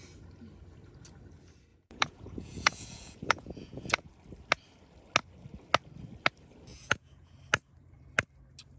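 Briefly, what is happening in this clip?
Wooden stakes being pounded into the ground.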